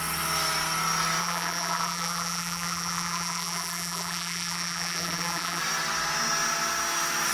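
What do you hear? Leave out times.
Thunder Tiger AH-1 Cobra radio-controlled scale helicopter flying, its rotors and drive making a steady high whine. The pitch sweeps up and down several times as it passes back and forth.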